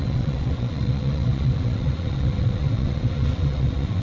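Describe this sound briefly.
Caltrain passenger train heard from inside a coach, its low running rumble easing as it brakes to a stop.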